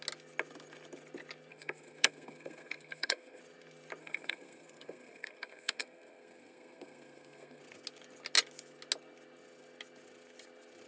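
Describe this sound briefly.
Long thin wooden rolling pin working a sheet of noodle dough on a countertop, with irregular light clicks and taps as the pin and hands knock against the surface, over a faint steady hum.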